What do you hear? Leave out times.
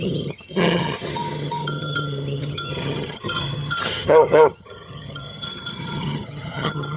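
Tibetan mastiffs fighting.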